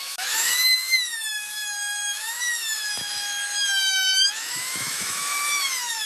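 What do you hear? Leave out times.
Handheld trim router cutting wood: a high motor whine whose pitch repeatedly sags and recovers as the bit bites into the wood.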